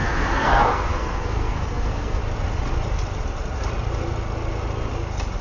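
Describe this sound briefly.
Honda CT125 Hunter Cub's single-cylinder engine running with wind noise from riding, both getting quieter as the bike slows down.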